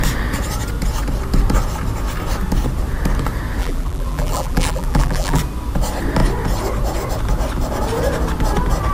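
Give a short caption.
Stylus writing on a tablet: faint, scratchy handwriting strokes with a few sharper taps, over a steady low hum.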